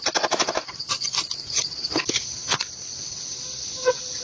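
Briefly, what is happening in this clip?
Green bamboo being cut and worked by hand with a blade: irregular chopping, scraping and knocking of bamboo.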